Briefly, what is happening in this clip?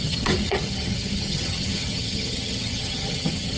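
Shami kebab patties shallow-frying in oil in a non-stick pan, sizzling steadily, while a flat spatula knocks and scrapes against the pan a dozen or so times as the patties are lifted out.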